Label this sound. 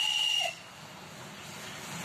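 steam train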